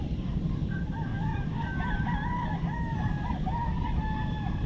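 A rooster crowing, a wavering call in several pieces, over a steady low rumble.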